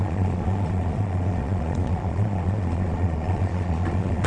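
Steady low hum of airport terminal background noise, with a single sharp knock about four seconds in.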